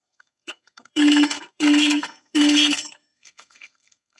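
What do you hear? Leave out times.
Motorcycle electric horn sounding three short, loud blasts in quick succession as the freshly oiled horn button on the handlebar switch is pressed, with small clicks of the switch before and after.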